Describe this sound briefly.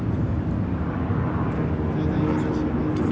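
A steady low rumble of outdoor background noise.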